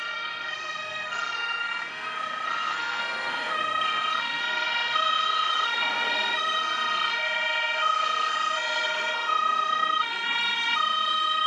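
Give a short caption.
Two-tone sirens (German Martinshorn) of several emergency vehicles, their high and low notes alternating out of step with one another.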